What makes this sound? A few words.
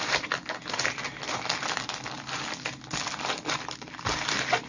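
plastic packaging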